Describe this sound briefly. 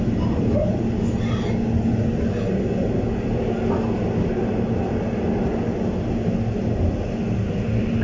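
Passenger train carriage in motion, heard from inside: a steady low rumble of wheels on the rails, with a few sharp clicks and knocks from the track along the way.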